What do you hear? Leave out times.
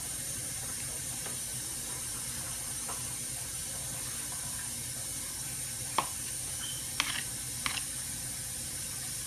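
A knife clicking against a plate while cutting sausage into chunks.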